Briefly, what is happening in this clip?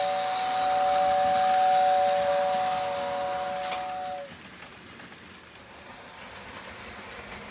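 Lionel 2025 toy steam locomotive running on O gauge track.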